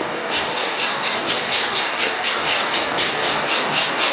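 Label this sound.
bird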